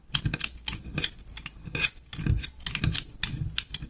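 Knife blade chopping and scraping through crumbled candle wax on a glass plate: a quick irregular run of crisp crunches and clicks, several a second, with low knocks among them.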